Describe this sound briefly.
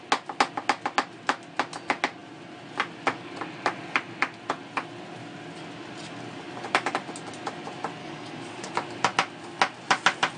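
Chef's knife chopping avocado and pico de gallo on a plastic cutting board.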